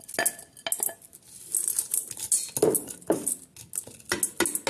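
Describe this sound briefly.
Wooden spoon knocking and scraping against a glass bowl and a steel pressure cooker as wet washed grains and pulses are spooned in and spread around the pot.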